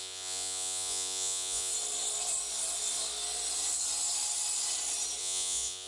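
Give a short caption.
A few knocks.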